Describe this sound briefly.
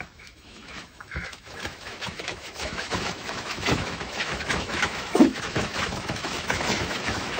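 Lancashire Heeler puppies and their mother scrabbling and playing on a plastic tarp and fleece bedding.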